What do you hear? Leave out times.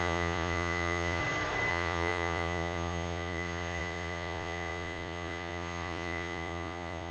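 Boeing 767-300ER twin turbofan engines whining steadily with a low rumble as the airliner rolls along the runway after landing.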